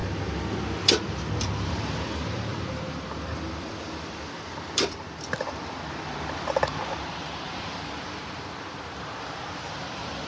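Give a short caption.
Steady fan noise, easing off slightly.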